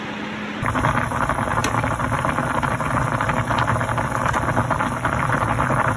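Pasta in a pot of water at a rolling boil: a dense crackling bubbling that starts suddenly about a second in, after a quieter steady hiss with a low hum.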